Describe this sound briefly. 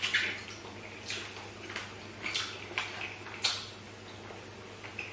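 Close-up mouth sounds of eating with the hands.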